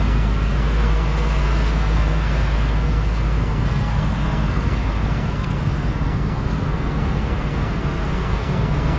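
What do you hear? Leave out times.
Steady street traffic, with vehicle engines running.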